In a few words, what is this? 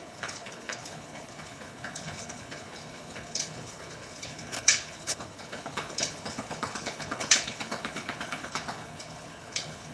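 clicks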